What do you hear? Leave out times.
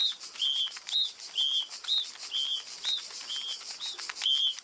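Nature-film soundtrack played through a video call.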